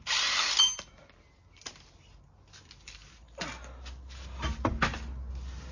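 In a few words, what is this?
power tool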